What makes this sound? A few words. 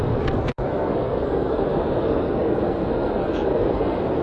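jet airliner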